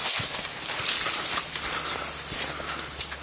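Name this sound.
footsteps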